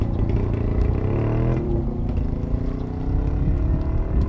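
Motorcycle engine accelerating, its pitch rising over the first couple of seconds, then running at a steady pitch.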